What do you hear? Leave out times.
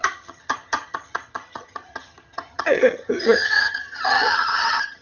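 A woman and a boy laughing hard.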